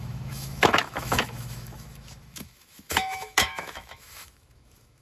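Wooden pallets set down on the ground with a few hard knocks about half a second in, then metal tools clanking together around two and a half seconds in, with a brief ringing.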